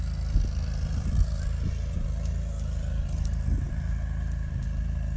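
Steady low rumble of a vehicle engine running, with wind buffeting the phone's microphone in irregular low thumps.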